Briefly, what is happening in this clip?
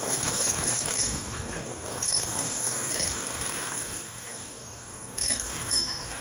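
Vacuum cleaner running with its bare metal wand sucking up a pile of lint, confetti and small plastic bits from carpet, with a constant crunching rattle of debris hitting the tube.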